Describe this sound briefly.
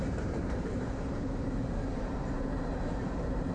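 BNSF freight train passing, led by GE diesel locomotives.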